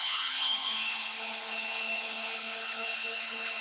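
Electric palm sander running at a steady whine, sanding down a raised edge at the seam between two plywood subfloor sheets.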